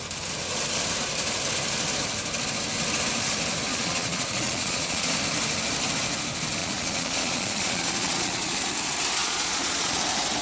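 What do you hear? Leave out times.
A mini tractor's 16 HP petrol engine running steadily, a continuous mechanical drone.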